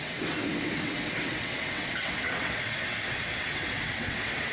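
Steady background hiss, with a couple of faint clicks about halfway through.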